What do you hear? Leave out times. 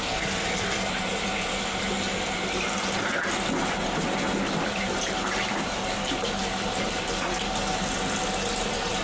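Bathroom washbasin tap running in a steady stream, with a few light knocks.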